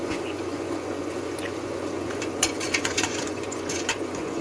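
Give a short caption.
Sesame balls (buchi) deep-frying in a pot of oil, the oil bubbling steadily.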